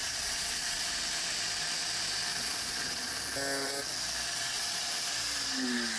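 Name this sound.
angle grinder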